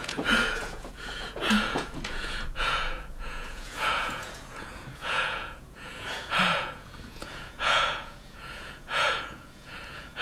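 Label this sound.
breathing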